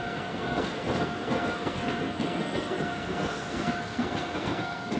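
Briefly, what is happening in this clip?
A Japanese level crossing's warning bell rings steadily while a Keisei electric commuter train rumbles past, its wheels clattering on the rails.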